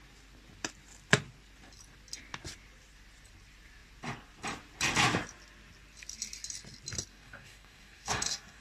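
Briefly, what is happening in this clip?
Irregular clicks and metallic rattles from a wire pet cage and the plush cat house inside it as a kitten plays.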